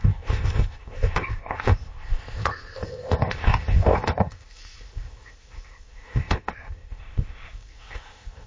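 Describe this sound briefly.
Blue shark thrashing at the surface beside a boat, churning and splashing the water, with repeated sharp knocks and heavy wind buffeting on the mic.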